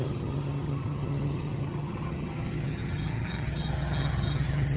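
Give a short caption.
Motorbike traffic on a road.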